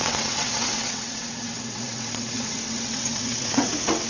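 Blanched sugar snap peas tipped into a hot sauté pan, starting to sizzle the instant they land, then sizzling steadily.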